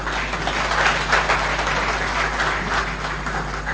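Audience applauding faintly, swelling in the first second or so and tapering off toward the end.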